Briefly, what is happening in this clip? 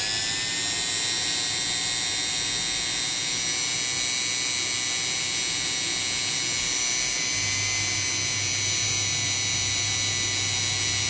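Small handheld rotary tool's electric motor whining as it spins a cotton swab against a clear plastic window piece.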